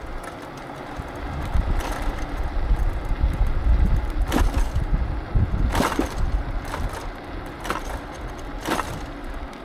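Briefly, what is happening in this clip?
Electric scooter ridden over a rough road: a low road and wind rumble that swells and fades.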